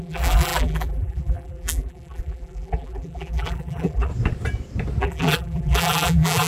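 Cordless drill-driver run in short bursts on a vacuum cleaner motor's mounting screw: one brief burst about half a second in, then several stop-start bursts near the end. The screw will not come loose.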